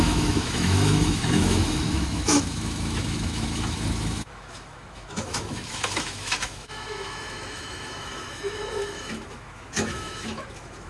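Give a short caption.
Ford Fiesta ST180 engine running.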